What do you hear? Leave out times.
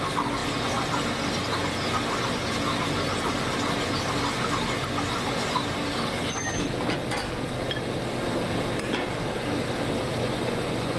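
Honing machine running steadily, its spinning mandrel cutting the inside of a new bushing in an MGB rocker arm as the arm is hand-fed on it to bring the bore to size. A constant motor hum with the scraping hiss of the hone.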